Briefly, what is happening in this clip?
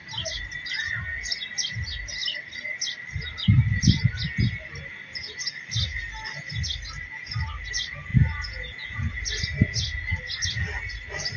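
Small birds chirping in quick, repeated short notes, over a steady thin high tone.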